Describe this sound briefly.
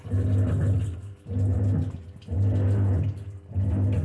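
Washing machine running with water flowing into the tub.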